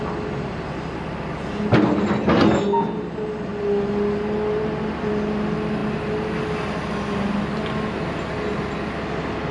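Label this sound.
excavator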